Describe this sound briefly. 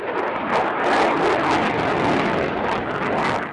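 Jet noise from an F-22 Raptor's twin afterburning turbofans during a display pass.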